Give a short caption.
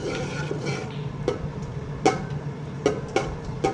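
Metal slotted spoon stirring green cardamom pods in a little oil in a metal cooking pot: irregular sharp clinks of spoon on pot.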